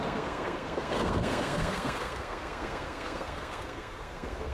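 Surf washing in the shallows with wind on the microphone, a wave swelling louder about a second in.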